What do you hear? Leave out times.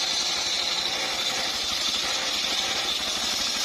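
Homemade engine-driven circular saw bench cutting a log lengthwise: a high whine from the blade in the wood over the engine running steadily.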